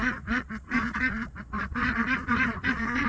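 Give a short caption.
A flock of young domestic ducks quacking continuously, many calls overlapping.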